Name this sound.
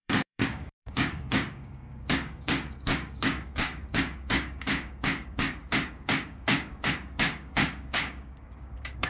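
hammer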